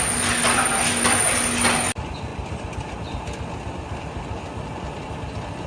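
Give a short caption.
Stacker-reclaimer and belt conveyor machinery in a limestone storage hall, running with a steady mechanical rumble.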